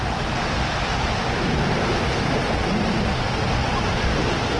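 Steady wash of small surf breaking on a sandy beach, with wind on the microphone.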